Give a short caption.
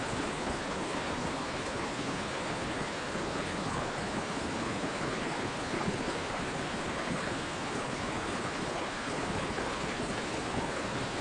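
Steady rushing of a fast-flowing mountain river, an even roar of water with no breaks.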